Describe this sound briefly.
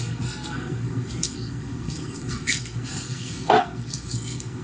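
Small knife scraping and nicking the papery skins off shallots: short dry scratches at irregular intervals.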